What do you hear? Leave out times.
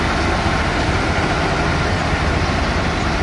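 Diesel engine of a small railway shunting locomotive running with a steady low rumble.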